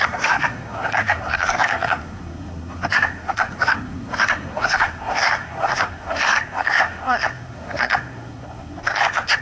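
A chorus of wood frogs calling in a breeding pond. Short calls come in quick overlapping clusters, with a couple of brief lulls.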